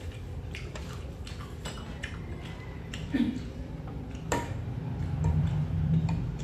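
Scattered light clicks and taps of a metal spoon against ceramic bowls while eating, over a low steady hum.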